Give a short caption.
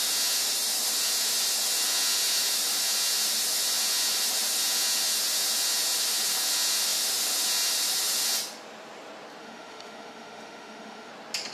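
AC TIG welding arc from a Rossi TC205 welder on aluminium.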